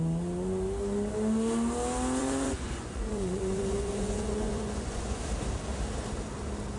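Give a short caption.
BMW E36 M3's S50B30 3.0-litre straight-six through a Supersprint race exhaust, heard from inside the cabin under way.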